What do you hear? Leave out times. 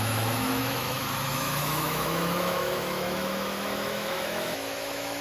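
Turbocharged 2.5-litre five-cylinder engine of a Mk2 Ford Focus ST under load on a rolling road.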